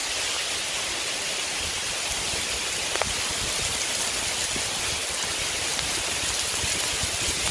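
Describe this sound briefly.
Heavy rain falling steadily on grass and tree leaves, an even hiss of countless drops, with a low, uneven wind rumble on the microphone.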